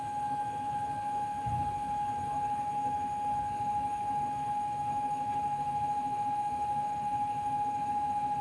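Fire-training simulator running: a steady rumbling noise from its gas-fed flames and equipment, with one continuous high tone over it.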